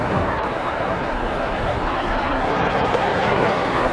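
Steady rush of churning water surging out of a Panama Canal lock's outlet as the lock is emptied.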